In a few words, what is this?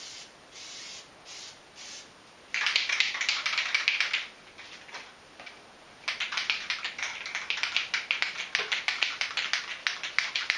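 spray can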